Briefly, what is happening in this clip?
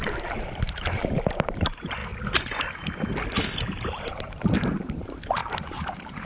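Water rushing and splashing with wind buffeting the microphone as a kite hydrofoil board moves across the water.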